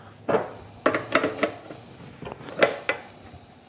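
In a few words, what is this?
metal parts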